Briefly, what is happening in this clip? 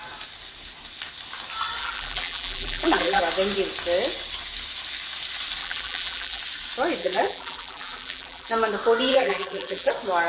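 A tempering of green chillies frying in hot oil in a kadai, with a steady high sizzle, stirred and scraped with a metal spoon.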